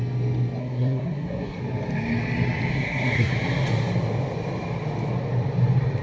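A police minivan driving past on the street below: engine and tyre noise swells about two seconds in, peaks, and fades again. Underneath it runs a steady low rumble of traffic.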